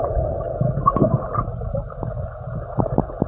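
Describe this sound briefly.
Muffled underwater rumble of water moving around a submerged action camera, broken by irregular knocks and thuds from swimmers kicking and the camera being handled.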